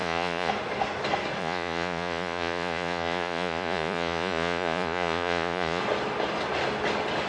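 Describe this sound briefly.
Railway tank wagons of a freight train rolling steadily past, a continuous rumble of wheels on rail with a rhythmic clickety-clack over the rail joints.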